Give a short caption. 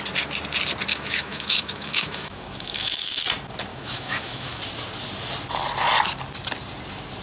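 Close-miked scrapbooking paper work.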